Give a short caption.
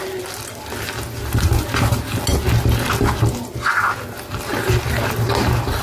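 A metal utensil stirring and scraping thick cookie dough of oat flour, butter and chocolate chips in a glass bowl: soft, irregular scrapes.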